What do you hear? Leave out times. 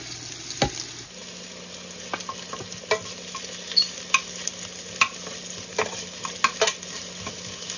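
Red onion, garlic and pork sizzling in oil in a stainless steel frying pan, with a metal spoon scraping and clinking against the pan at irregular moments as the food is stirred.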